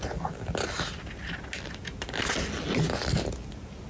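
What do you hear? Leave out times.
Pages of a small glossy photo book being turned by hand: faint, scattered paper rustles and flicks.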